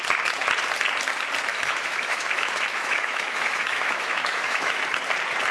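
An audience clapping, breaking out all at once and keeping up at an even level.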